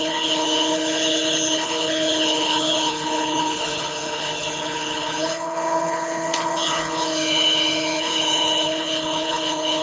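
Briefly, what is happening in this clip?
Electric power tool working pallet wood, its motor running at a steady pitch.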